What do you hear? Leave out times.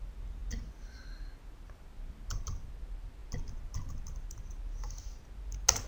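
Computer keyboard being typed on: irregular runs of key presses.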